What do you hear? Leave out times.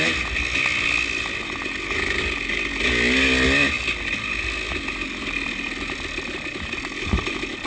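KTM 300 two-stroke enduro dirt bike engine revving up and falling off again and again as it is ridden along a rough trail, with a few sharp knocks from the bike over the ground.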